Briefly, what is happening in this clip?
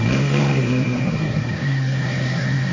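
Ford Escort RS Cosworth's turbocharged four-cylinder engine idling.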